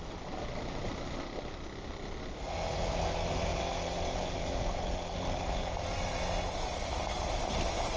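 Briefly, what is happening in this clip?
KTM 390 Adventure's single-cylinder engine running steadily at low speed on a rough gravel track, with wind and road noise over the microphone.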